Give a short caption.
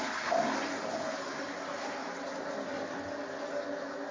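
Toilet flushing: a sudden rush of water that settles into a steady hiss with a faint steady tone as the cistern refills.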